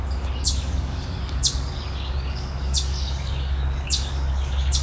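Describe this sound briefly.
Outdoor ambience.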